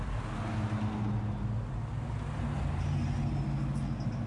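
Classic Chevrolet cars driving slowly past, engines running with a steady low rumble that drops to a lower pitch about halfway through.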